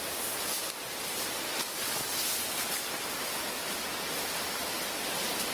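Steady rush of a fast-flowing, rocky river.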